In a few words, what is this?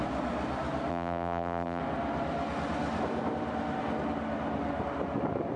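diesel locomotive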